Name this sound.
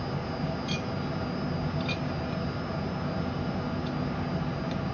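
machinery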